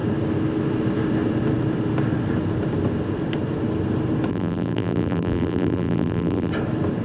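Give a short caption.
Steady low drone of a car ferry's engines heard on board while under way, with a constant hum and a few faint ticks.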